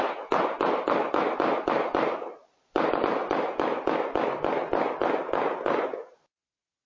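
A barrage of gunshots heard through a Wyze security camera's microphone: two rapid volleys, each shot echoing, about three to four a second, with a brief pause about two and a half seconds in before the longer second volley.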